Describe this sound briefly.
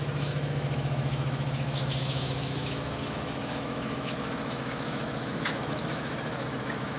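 A steady engine-like hum, running without a break.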